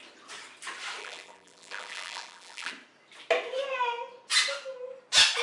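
Water poured from a mug splashing over a baby's head into a plastic baby tub, then a squeezed rubber duck squeaking about three times in the second half.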